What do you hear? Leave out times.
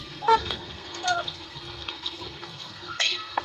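Alexandrine parakeets calling.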